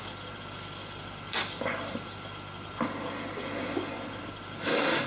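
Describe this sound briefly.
Small handling sounds from silicone paint containers on a worktable.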